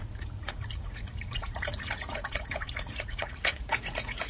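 Light dripping and small splashes of liquid as a thin rod is worked about in a plastic tub of rust-removal solution holding small steel screws, heard as faint, irregular ticks.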